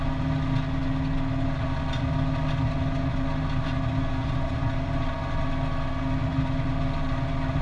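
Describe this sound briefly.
Case 4240 Pro tractor's diesel engine running steadily under load while driving an Orkel GP 1250 round baler, heard from inside the tractor cab.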